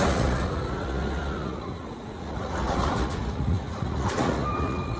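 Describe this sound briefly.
White GMC WX64 garbage truck's engine revving up, holding and dropping back several times, with a few sudden hisses of air and metal clanks in between.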